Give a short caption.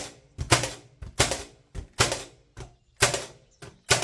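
Cordless nailer driving nails into rough-sawn wooden siding boards.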